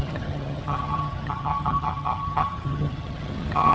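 Low rumble of road traffic at a street junction, over which a loud pitched beeping tone sounds in a run of short rapid pulses about a second in, then returns louder near the end.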